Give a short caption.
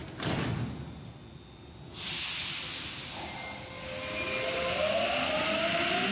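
Paris Métro MP14 rubber-tyred train at a station. A steady warning tone sounds.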